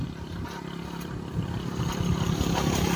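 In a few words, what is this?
motorcycle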